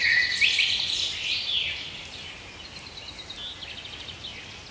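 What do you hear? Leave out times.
Eurasian blackbird singing.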